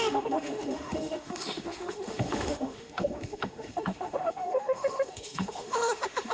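Chickens clucking, several birds calling over one another in short, irregular calls, with sharp clicks in between.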